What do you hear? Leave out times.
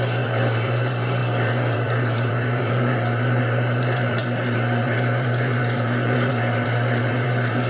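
Domestic electric meat grinder running with a steady hum as it grinds raw pork.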